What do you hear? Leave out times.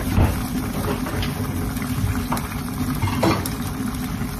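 Pork pieces sizzling and simmering in tomato sauce in a frying pan.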